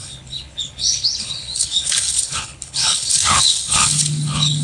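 Young wild boar caught in a capture trap, giving short high-pitched squeaks and moving through dry brush with rustling and crackling; the sounds grow louder in the last couple of seconds.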